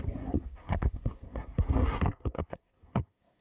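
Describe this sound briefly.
Handling noise of a hand-held phone being moved and rubbed.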